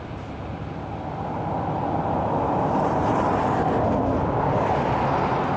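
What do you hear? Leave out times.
A vehicle passing by.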